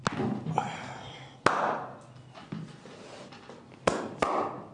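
Sharp percussive strikes on the body during a massage, about five at uneven intervals, each fading out over roughly half a second.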